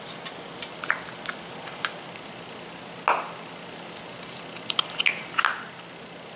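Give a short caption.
An NC Star 1x30 red dot sight being handled: a string of small plastic clicks and four sharp snaps.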